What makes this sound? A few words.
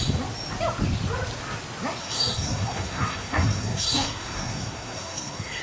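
bird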